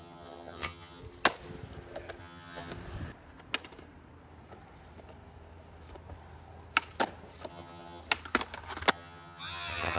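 Skateboard wheels rolling on smooth concrete with a steady low rumble, broken by sharp clacks of the board's tail and wheels hitting the ground. The clacks are scattered, with a quick run of them in the last three seconds.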